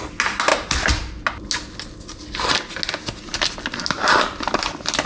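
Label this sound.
plastic packaging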